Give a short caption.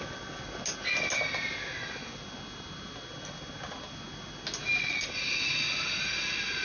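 N-gauge model train of a Microace E231-1000 series set starting off and gathering speed round an oval track. Its running noise is a steady hiss that grows louder as it speeds up. Before it gets going there are a few clicks and a short high-pitched whine.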